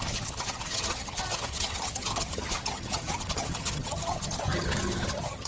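Several horses walking past on a muddy track, their hooves clopping in an irregular stream of knocks.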